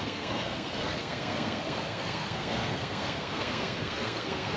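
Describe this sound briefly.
Fast-flowing floodwater churning along a village lane in a steady, dense rush of water.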